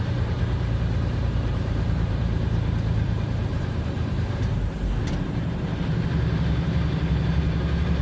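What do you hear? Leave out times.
Truck engine pulling steadily as the truck gets under way.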